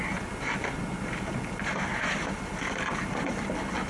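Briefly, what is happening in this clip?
Dry fallen leaves and twigs rustling and crackling in irregular bursts as someone moves over them among rocks, over a steady low hum.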